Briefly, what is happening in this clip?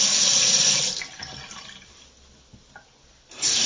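Water from a single-handle bathroom faucet running into the sink in several separate spells, each starting and stopping sharply as the new cartridge's bare stem is turned on and off by hand.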